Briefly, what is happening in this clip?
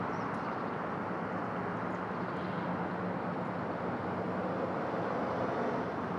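Road traffic noise from cars passing along the embankment road, a steady rumble.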